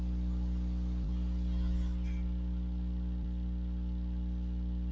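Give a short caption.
Steady electrical mains hum with a stack of evenly spaced overtones.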